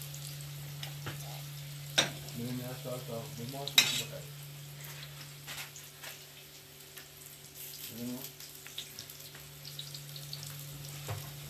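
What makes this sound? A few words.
frying food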